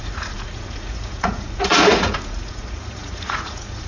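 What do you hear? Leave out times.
Diced potato, carrot and rice vermicelli cooking in a little liquid in a nonstick wok, with a faint steady simmer. A spatula stirs and scrapes through the mixture against the pan.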